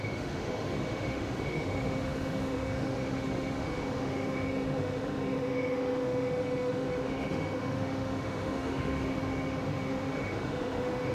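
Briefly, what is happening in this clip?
Steady industrial drone of a thermal power plant's machinery.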